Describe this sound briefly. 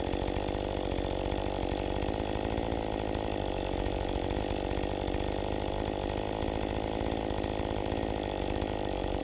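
Ported Husqvarna 550 XP hybrid two-stroke chainsaw running hard, cutting cookies from a log.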